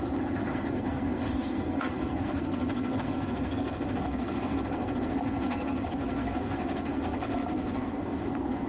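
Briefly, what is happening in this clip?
Colouring strokes scratching on a paper sheet as an area is shaded in, over a steady low hum.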